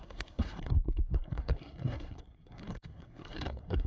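Football shoulder pads and jersey rubbing and knocking against a body-worn microphone as they are pulled off over the head: irregular scraping and rustling with thuds and low rumble from the jostled mic.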